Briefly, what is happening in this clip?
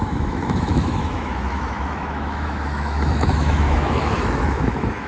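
Road traffic passing close by.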